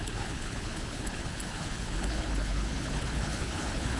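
City street traffic on a wet road: a steady low rumble and tyre hiss from passing vehicles, swelling about halfway through as one goes by close, with faint ticks of falling rain.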